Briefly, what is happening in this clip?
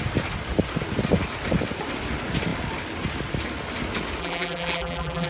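Bicycle ridden over a paving-stone path: a steady low rumble from the rolling tyres, with scattered small rattles and knocks from the bike.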